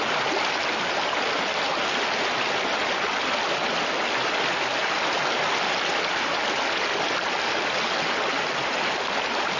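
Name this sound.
stream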